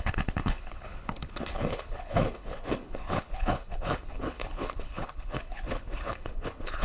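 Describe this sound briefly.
Close-miked biting and crunching of a frozen ice treat, with repeated sharp crunches and chewing.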